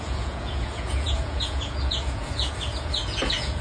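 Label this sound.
animal call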